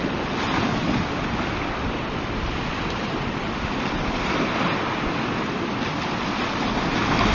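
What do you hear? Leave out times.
Sea waves breaking and washing on a pebble shore, swelling louder a few times.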